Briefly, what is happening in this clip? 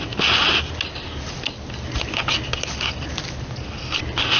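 Footsteps pushing through dry brush: brittle twigs and branches crackling, scraping and snapping, with several sharp separate snaps and short bursts of rustling.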